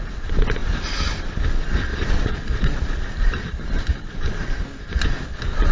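Mountain bike rolling over a rough dirt forest track: a steady rumble of tyres and wind on the microphone, with a few sharp knocks and rattles from the bike over bumps.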